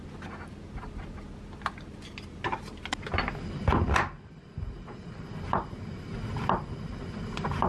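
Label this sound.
kitchen knife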